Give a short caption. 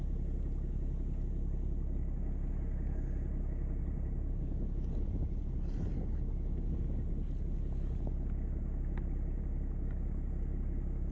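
Fishing boat's engine running with a steady low drone.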